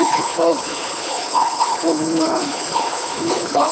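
Macaques giving a string of short, soft pitched calls that rise and fall, four or five in a row, over a steady high drone of insects.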